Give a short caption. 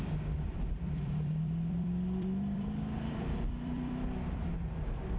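2009 Corvette Z06's 7.0-litre V8, heard from inside the cabin, accelerating hard through the gears.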